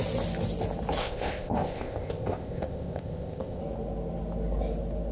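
A beagle puppy's paws and claws tapping and scuffing on a hardwood floor as it tugs at a stuffed toy, with one sharper click about one and a half seconds in.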